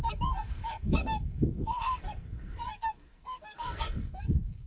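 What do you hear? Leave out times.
Waterfowl honking, short calls repeated in quick succession, over a low rumbling noise.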